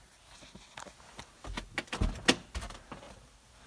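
Handling and movement noise: a few sharp knocks and bumps with rustling, bunched together a little past the middle.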